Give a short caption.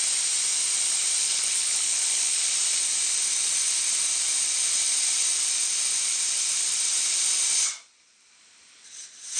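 Stovetop pressure cooker whistling: steam hisses loudly out from under the weight valve in three long bursts.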